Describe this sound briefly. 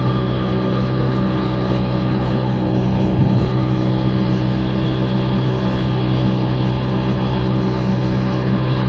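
Motorboat engine running at a steady pitch.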